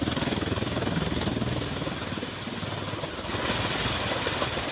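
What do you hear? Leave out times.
Bell Boeing MV-22 Osprey tiltrotor running at high power in helicopter mode, its twin turboshaft engines and big proprotors making a heavy, continuous rotor noise as it lifts off.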